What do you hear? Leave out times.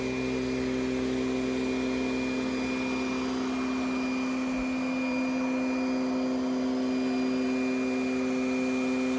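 Kirby Sentria 2 upright vacuum cleaner running on carpet, its motor giving a steady humming tone.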